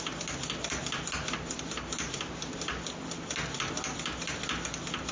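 Balance slide control of a Marantz 2226 receiver being worked back and forth by hand to spread freshly applied lubricant, giving a quick, irregular run of light clicks and ticks.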